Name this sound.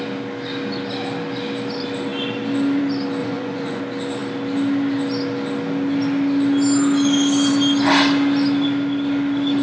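hum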